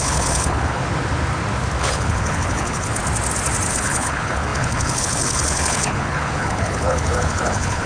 Poznan, Morasko, field road - third conversation
this is the third kind of cricket sounds i picked up on the same road. interesting that same animal uses so many different sounds within one area and time frame.